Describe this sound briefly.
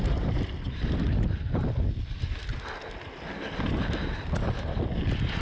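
Wind buffeting an action camera's microphone on a fast downhill mountain-bike run, with a heavy low rumble and many short knocks and rattles from the bike going over rough ground.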